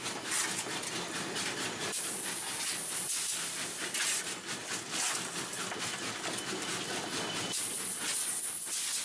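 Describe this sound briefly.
Loud running noise in the cab of a working 1909 steam locomotive, the engine and the wheels on the rails making a steady din.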